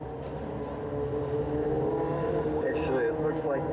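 Engines of small open-wheel dirt-track race cars running on the oval, a steady drone of several held pitches that wavers slightly.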